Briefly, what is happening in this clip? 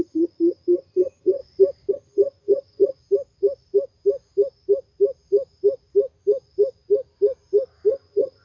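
Greater coucal call.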